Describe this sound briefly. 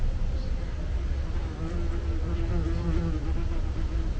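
A bee buzzing close by.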